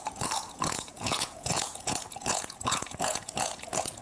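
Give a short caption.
Close-miked chewing of popping-candy chocolate, with a dense, continuous crackle of tiny pops from the candy bursting in the mouth.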